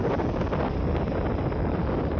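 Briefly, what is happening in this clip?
Wind buffeting the microphone over the sound of small waves breaking and washing onto the shore.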